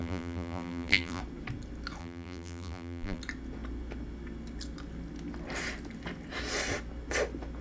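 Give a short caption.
Biting and chewing of breaded fried shrimp: crisp crunching.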